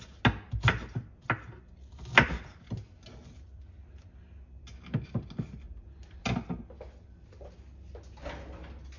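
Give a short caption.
Kitchen knife chopping a small piece of onion on a cutting board.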